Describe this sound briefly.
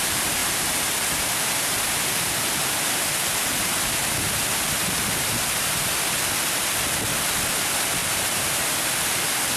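Water pouring over a stepped weir, a steady, even rush with a strong hiss.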